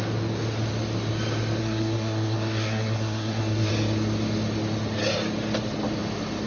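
A steady, low mechanical hum with a few fixed pitches runs throughout. Two brief, soft hissing sounds come near the end as the exerciser drops to the ground in a burpee.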